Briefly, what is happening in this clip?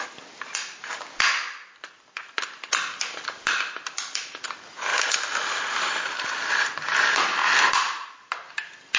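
A plastic toy semi-trailer truck creaking, crackling and snapping under the sole of a high-heeled boot pressing down on it, in irregular bursts with sharp clicks.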